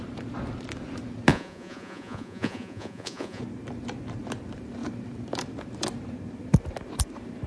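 Homemade slime being squeezed and kneaded by hand, giving a string of small wet clicks and pops, with a louder pop about one and a half seconds in and two more near the end. A steady low hum runs underneath.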